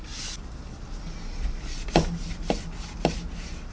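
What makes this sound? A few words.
wiping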